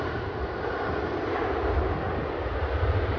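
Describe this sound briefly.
Boeing 737-700's CFM56-7B jet engines on landing rollout just after touchdown.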